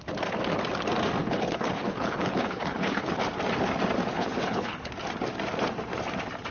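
Charcoal briquettes pouring out of a paper bag and clattering onto the wire grate and the pile in a charcoal grill: a dense, irregular rattle of many small knocks that starts about half a second in, runs for about six seconds and tails off, with a couple of sharp clicks near the end.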